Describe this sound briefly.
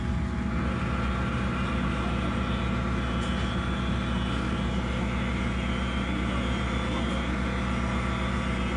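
Steady hum and whine of a stopped electric train's onboard equipment, heard inside the passenger car: several fixed tones that do not change over a constant background noise, the train standing while it waits to depart.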